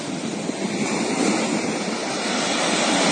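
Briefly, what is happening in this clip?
Small sea waves washing onto the shore.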